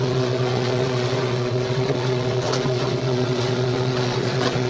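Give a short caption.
An engine running steadily at a constant speed, a low, even hum.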